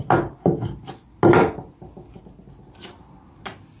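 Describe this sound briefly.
Wood on wood.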